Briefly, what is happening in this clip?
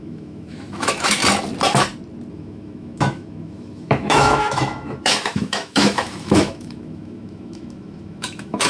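Kitchen drawers being rummaged: metal cutlery, utensils and pots clattering and clinking against each other in repeated short bursts.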